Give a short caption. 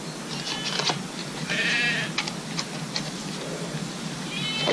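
Small clicks and taps of hands handling spinning reels and their packaging.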